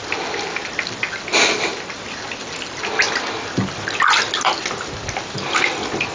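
Shallow bathwater in a tub being splashed and swished by a hand: several short splashes and drips, the loudest a little past halfway.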